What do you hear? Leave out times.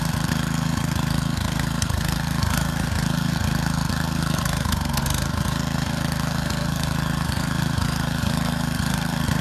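Walk-behind two-wheel tractor's engine running steadily under load as it pulls a reversible plough through turf.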